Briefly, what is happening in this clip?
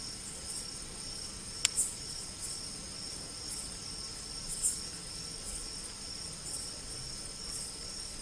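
Insects, like crickets, trilling steadily at a high pitch.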